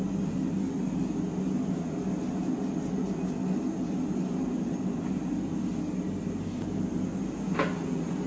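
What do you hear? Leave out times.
Steady low hum of the bakery's gas-fired flame oven running, with a few short sharp knocks from the wooden peel being handled.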